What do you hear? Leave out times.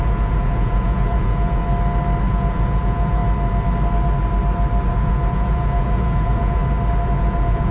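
The onboard machinery of a narrow-gauge electric train standing still, running with a steady hum and several constant whining tones.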